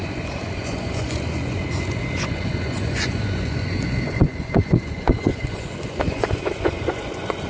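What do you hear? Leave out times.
Steel kebab skewers clicking and clinking in scattered clusters as they are turned over a charcoal grill, over a steady low rumble.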